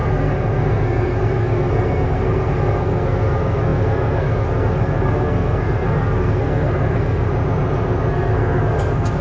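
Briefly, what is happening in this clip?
Steady low drone of a ship's engine-room machinery, heard from inside the main engine's steel scavenge air receiver.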